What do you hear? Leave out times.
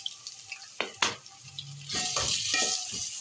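Onions frying in hot oil in an aluminium pot, sizzling steadily, while a wooden spoon stirs and knocks against the pot so the metal rings briefly.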